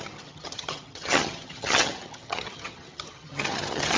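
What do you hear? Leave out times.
Stiff brown paper courier bag cut open with scissors and handled: irregular crinkling, rustling and tearing of paper, with short crisp snips and crackles.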